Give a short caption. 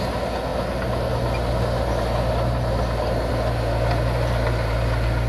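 Heavy diesel earthmoving machinery, bulldozer and dump trucks, running steadily with a deep low drone.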